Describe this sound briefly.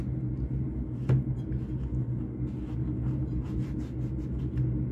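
Hands coating boiled chicken drumsticks, dipping them in egg wash and rolling them in dry breadcrumbs.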